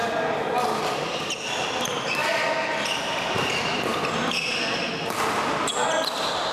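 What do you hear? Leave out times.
Badminton doubles rally: repeated sharp racket strikes on the shuttlecock and squeaks of shoes on the hall floor, with a background of voices in a large sports hall.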